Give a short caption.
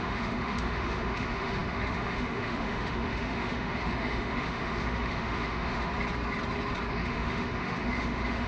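Steady diesel locomotive engine sound from a model railway's sound-equipped locomotives, running evenly without change.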